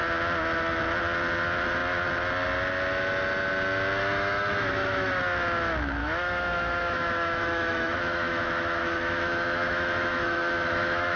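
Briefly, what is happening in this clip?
Sport motorcycle engine running at high revs, recorded from the bike itself while lapping a race track.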